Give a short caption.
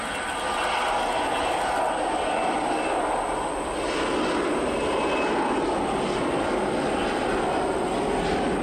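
Airbus A320 jet engines spooling up to takeoff power.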